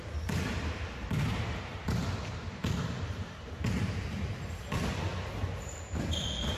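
Basketball being bounced on a sports hall floor in an even rhythm, roughly one bounce every three-quarters of a second. A high, steady squeaking tone starts near the end.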